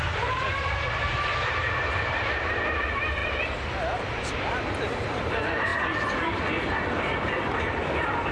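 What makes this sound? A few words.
jet aircraft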